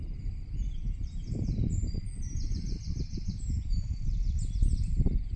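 Wind buffeting the microphone in a low, gusting rumble, with high-pitched chirping trills running over it.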